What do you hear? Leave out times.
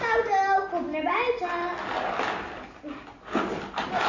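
Young children's voices, talking and babbling throughout.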